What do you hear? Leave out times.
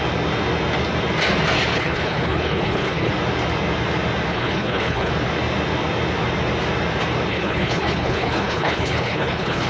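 A steady rumbling hiss runs throughout.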